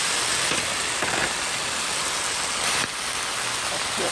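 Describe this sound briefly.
Sliced boiled pork ear and cheek sizzling steadily as they are stir-fried in a hot pan, with small clicks and scrapes from a wooden spatula stirring them.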